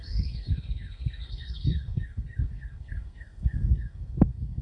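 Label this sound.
rifle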